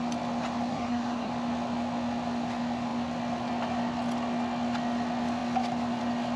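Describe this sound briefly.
Steady electrical hum of an outdoor air-conditioning condenser unit running, one low even tone under a fan-like whir.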